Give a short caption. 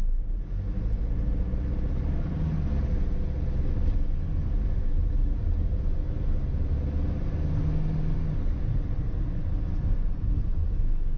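Mercedes-Benz Sprinter van's engine and road rumble heard from inside the cab. It quietens to a steady idle while the van waits at traffic lights.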